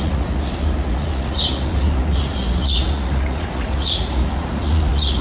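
A songbird giving a short, downward-sweeping chirp over and over, about once a second from about a second in, over a steady low rumble.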